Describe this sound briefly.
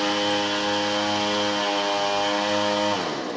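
A small engine running at high, steady revs.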